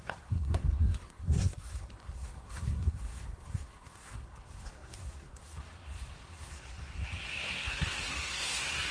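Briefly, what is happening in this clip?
Footsteps and phone-handling thumps while walking outdoors.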